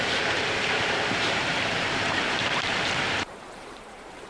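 Steady hiss of water, with a few faint ticks, that cuts off abruptly about three and a half seconds in, leaving a much quieter background.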